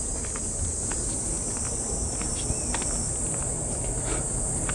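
Steady high-pitched insect chorus over a low rumbling background, with faint footsteps.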